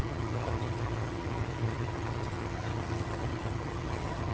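Steady hum of an 1100-gallon-per-hour water pump, with water running down a small gold cleanup sluice.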